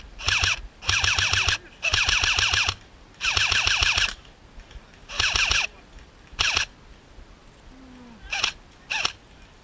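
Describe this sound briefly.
G&G M4 airsoft rifle firing in rapid full-auto bursts.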